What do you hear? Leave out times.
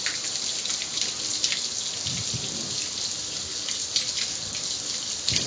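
Garden hose spray hissing and pattering on the steel lid and panel of a gas grill, with many small drip and splash ticks.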